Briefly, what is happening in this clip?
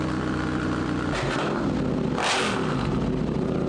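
KTM 890 Duke's parallel-twin engine, breathing through an Austin Racing silencer, running on a motorcycle dyno during part-throttle checks.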